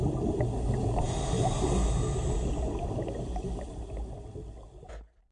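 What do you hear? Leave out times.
Underwater sound picked up through a scuba diver's camera housing: a steady muffled rumble of water noise.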